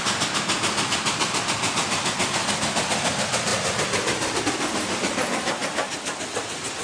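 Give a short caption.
Reading T-1 4-8-4 steam locomotive.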